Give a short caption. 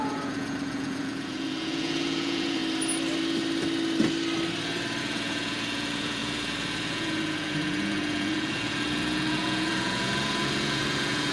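1994 Suzuki Carry kei dump truck's small three-cylinder engine running steadily.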